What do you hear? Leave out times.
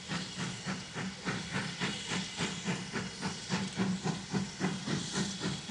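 Steam locomotive working a passenger train toward the listener: rhythmic exhaust beats and steam hiss, growing steadily louder as it approaches.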